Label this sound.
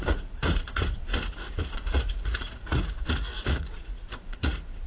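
boat deck knocks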